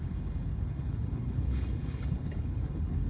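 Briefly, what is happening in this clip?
Steady low rumble of engine and road, heard from inside a car moving through city traffic.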